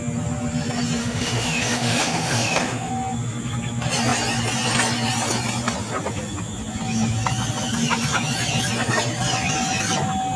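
WPL D12 RC pickup truck's small electric motor and gearbox whirring in three bursts with a fast clicking, as the loaded truck crawls over dry leaves and twigs.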